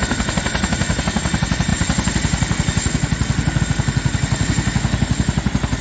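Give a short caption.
Boeing CH-47 Chinook tandem-rotor helicopter hovering low and close, its twin turbine engines giving a steady high whine over the rapid beat of the rotor blades.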